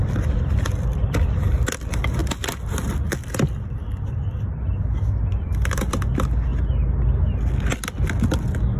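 Brittle old wrapping crackling and crinkling as hands peel and unfold it, in irregular clusters of sharp crackles.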